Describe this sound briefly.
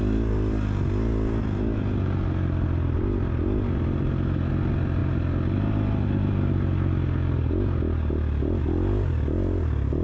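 KTM 250 XC-F single-cylinder four-stroke dirt bike engine being ridden hard.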